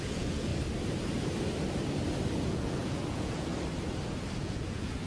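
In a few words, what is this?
ocean waves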